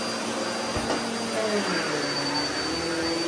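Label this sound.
vacuum cleaner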